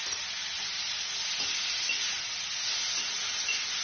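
Chopped tomatoes and onion frying in hot oil in an iron kadai, with a steady loud sizzle, while a slotted steel spatula stirs and scrapes through them.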